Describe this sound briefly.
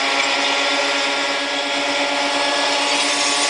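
Portable thickness planer running, its cutterhead knives planing a rough pallet board as it feeds through: a steady motor whine under a hissing cutting noise.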